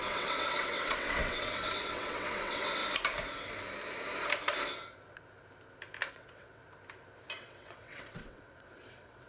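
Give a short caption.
Electric hand mixer with spiral dough hooks kneading a stiff dough in a stainless steel bowl, its motor running steadily with some clatter of the hooks against the bowl.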